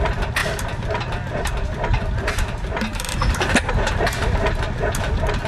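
Lauson single-cylinder hit-and-miss stationary gas engine running, with frequent sharp clicks from its firing and valve gear over a steady low drone.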